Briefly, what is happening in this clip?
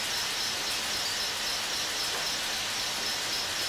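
Burgsmüller L5.4 thread whirling head cutting the thread of a screw element: a loud, steady, high-pitched squeal with a fast flutter over dense machining noise.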